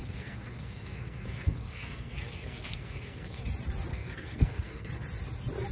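1500-grit wet sandpaper rubbed by hand back and forth over a hazed plastic headlight lens of an Infiniti G37, a steady soft scuffing as the oxidised haze is sanded off. A few soft knocks sound along the way.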